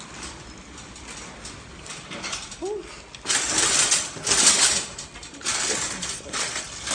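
Bursts of rustling and scraping close to a phone's microphone, from clothing and hands moving against the handheld phone, loudest in the second half.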